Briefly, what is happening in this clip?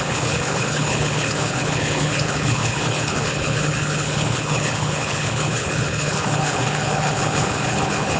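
Automatic towel paper band saw and its conveyor running, with the steady hiss of the saw cutting through paper.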